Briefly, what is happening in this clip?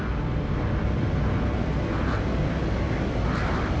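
Steady low rumbling rush of air around a skydiver in freefall from the stratosphere, picked up by the camera on his pressure suit.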